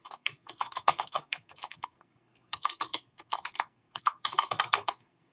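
Typing on a computer keyboard: quick runs of key clicks in three bursts with short pauses between.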